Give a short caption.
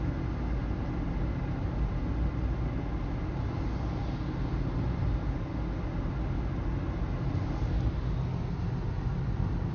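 Steady low rumble of a car's engine and tyres heard from inside the cabin while driving on a motorway.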